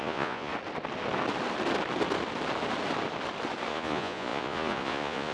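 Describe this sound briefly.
Steady rush of wind buffeting the microphone of a motorcycle riding at speed, with the machine's running noise blended into it.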